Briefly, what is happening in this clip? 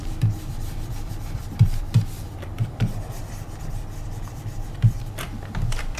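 Irregular clicking and tapping of a computer keyboard and mouse, with soft low thumps scattered among the clicks.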